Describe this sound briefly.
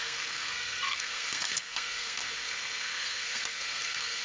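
Scattered small clicks and rustles of wires being handled and a wire stripper being worked, over a steady hiss with a faint steady tone.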